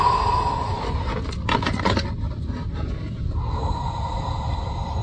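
A man sighing with a long breath out, then a few short handling clicks about one and a half seconds in, and another long breath out near the end.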